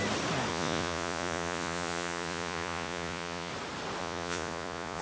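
Ocean surf washing on a gravel beach, a steady rushing noise, with a short click about four and a half seconds in.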